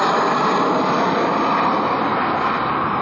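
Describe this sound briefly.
Twin CFM56 turbofan engines of a United Airlines Boeing 737 at climb power just after takeoff.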